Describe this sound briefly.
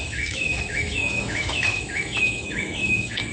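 Rhythmic chirping.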